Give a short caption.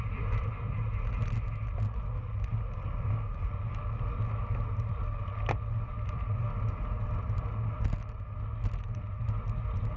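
Wind rushing over the microphone of a handlebar-mounted camera on a road bike at racing speed, a loud steady low rumble with tyre and road hum and scattered sharp clicks.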